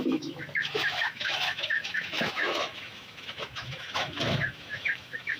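Backyard poultry calling faintly: runs of short, high peeps repeated several times over a faint low hum.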